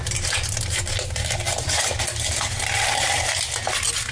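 Aluminium foil wrapper crinkling as it is peeled off a large hollow chocolate egg, with sharp cracks as the thumbs press the chocolate shell and it snaps open.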